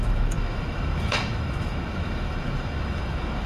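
Steady low room hum with a single sharp click about halfway through.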